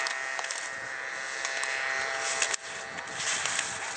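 Slalom gate poles clacking sharply several times as a ski racer knocks them aside with shins and arms, with skis scraping and hissing on hard snow. The clacks break off suddenly about three seconds in, and a louder scraping hiss follows.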